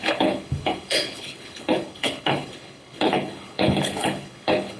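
Steel spoon stirring a watery sardine curry in a stainless steel pan: irregular metal-on-metal clinks and scrapes against the pan's side, about two a second.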